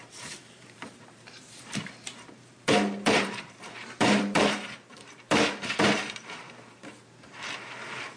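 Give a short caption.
A baby slapping the skin head of a hand drum with his open palms: about eight sharp slaps, mostly in pairs, each with a short low ring.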